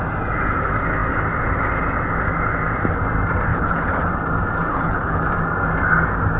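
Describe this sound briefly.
Inside a Luidor-2250DS (GAZ Next) minibus on the move.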